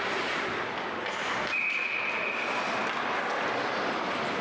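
Ice hockey play in an indoor rink: steady skate and rink noise with a few sharp knocks of sticks and puck. A single high, steady whistle tone sounds for about a second near the middle.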